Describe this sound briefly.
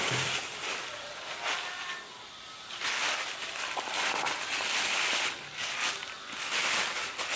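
Thin black plastic carrier bag crinkling and rustling in irregular bursts as hands pull it open and off a plastic seedling tray.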